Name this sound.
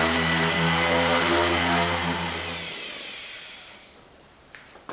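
orbital sander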